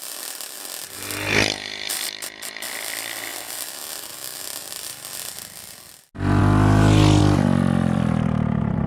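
A steady rushing noise with a whoosh that swells and fades about one and a half seconds in. After a sudden cut about six and a half seconds in, a mini bike's small engine runs loud as it speeds past, its pitch dropping as it goes away.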